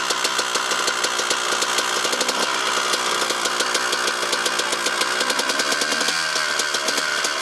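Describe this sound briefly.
Kawasaki dirt bike engine idling and being revved with twists of the throttle: repeated short revs that rise and fall in pitch.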